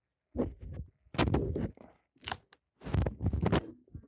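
Chewing crunchy snack chips right at the microphone: a run of loud, irregular crunches.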